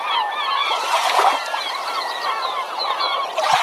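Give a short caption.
A flock of birds calling, many short overlapping calls one after another.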